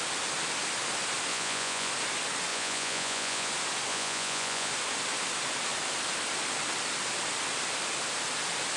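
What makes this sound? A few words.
waterfall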